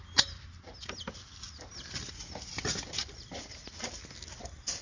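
Chickens clucking, with two sharp clicks near the start and scattered lighter knocks.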